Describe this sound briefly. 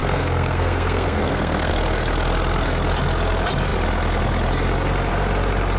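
International B275 four-cylinder diesel tractor engine running steadily and close by as the tractor works its way out of a muddy low spot.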